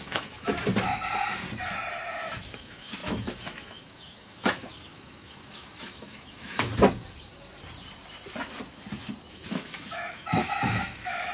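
A rooster crowing twice, once about half a second in and again near the end, over a few sharp knocks of wooden slats and bamboo being handled, the loudest about six and a half seconds in. A steady high whine runs underneath.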